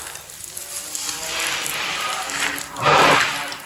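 Mostly near silence, with the faint soft sound of a hand mixing a damp cauliflower, egg and gram-flour mixture in a bowl, and one brief, slightly louder soft noise about three seconds in.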